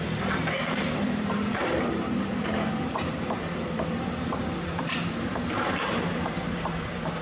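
Caterpillar 320D excavator's diesel engine running steadily under digging load, with the steel bucket knocking and scraping on broken concrete and soil in several sharp clacks.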